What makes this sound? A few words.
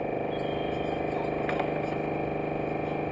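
RC boat motor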